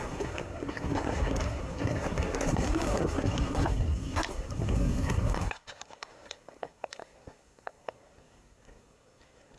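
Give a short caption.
Mountain bike rolling fast over a dirt forest trail, picked up by a camera mounted on the bike: tyre rumble, rattling and wind noise with many sharp knocks.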